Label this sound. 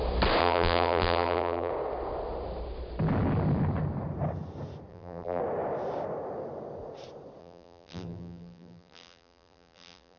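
gunfire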